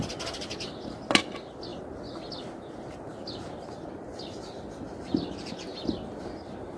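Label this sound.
birds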